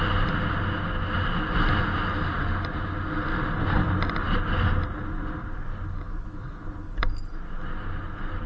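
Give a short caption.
Riding noise from an Inmotion V8 electric unicycle on a paved street.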